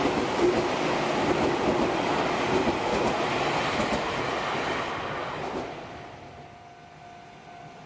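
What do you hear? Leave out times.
Two Keio Inokashira Line 1000 series electric commuter trains pass over a level crossing one after the other.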